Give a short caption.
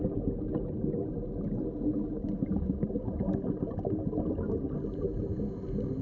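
Underwater sound picked up by a diving camera: steady gurgling water noise over a continuous low drone.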